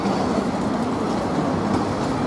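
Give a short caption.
Steady low rumble of city traffic.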